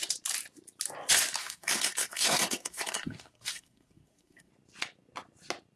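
Foil wrapper of an Upper Deck hockey card pack crinkling and tearing, in a run of rustling bursts over the first four seconds or so, followed by a few light clicks of cards being handled.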